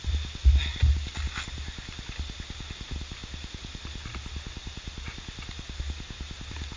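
Wind buffeting the microphone, heard as an uneven low rumble, with a faint steady high tone above it and a few faint ticks about a second in.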